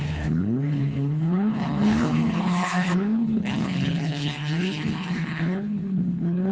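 Peugeot 206 rally car engine driven hard, its note climbing and dropping back over and over as it accelerates away through the gears.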